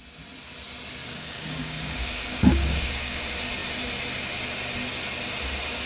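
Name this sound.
workshop noise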